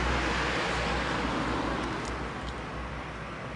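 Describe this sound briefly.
Outdoor street noise.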